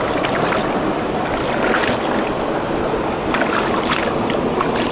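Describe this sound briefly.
Wading across a shallow, rocky creek.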